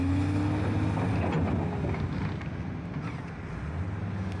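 Heavy diesel engine running, its pitch rising briefly at the start, with one loud clattering impact about one and a half seconds in, after which the engine runs on more quietly.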